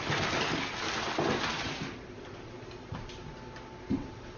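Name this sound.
rustling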